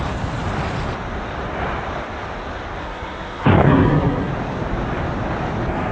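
Volcanic fissure eruption: a steady rushing noise, then one sharp explosive blast about three and a half seconds in as the vent throws out lava and ash, fading over about a second.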